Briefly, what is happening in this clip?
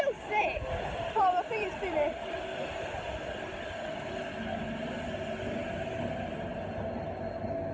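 Fairground ride running with a steady mechanical rumble and hum.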